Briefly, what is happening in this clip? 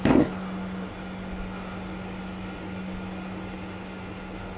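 Steady mechanical hum from a fan or machine in the room.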